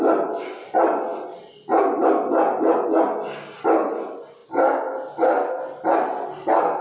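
Cane Corso barking aggressively at a gate, about a dozen loud barks in quick succession, each echoing off the walls of a narrow tiled passage.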